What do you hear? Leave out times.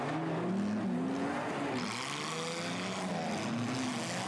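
Several mid-size demolition derby cars' engines revving up and dropping back over and over, overlapping one another as the cars reverse and ram each other.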